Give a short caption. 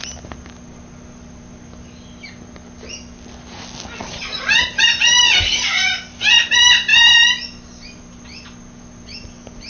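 Laughing kookaburra calling.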